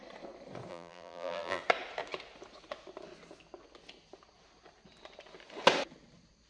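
Clicks and knocks of a large plastic toy dump truck being handled, with one louder knock about six seconds in as the truck is turned back onto its wheels and set down on the floor.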